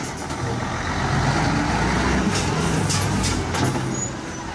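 A fire engine's diesel engine running as the truck drives through a street, with traffic noise and a few short hisses around the middle.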